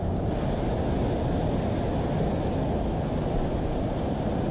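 Ocean surf surging and washing against a rock ledge, a steady, unbroken rush of water, with wind rumble on the microphone.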